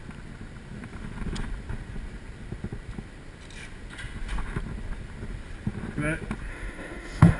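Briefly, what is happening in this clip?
A bicycle being handled and moved by hand: low rumbling and scattered light clicks and rattles.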